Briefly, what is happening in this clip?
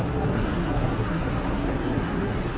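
Steady low mechanical hum and rumble, even throughout, with no distinct knocks or events.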